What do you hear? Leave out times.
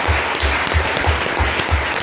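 An audience applauding.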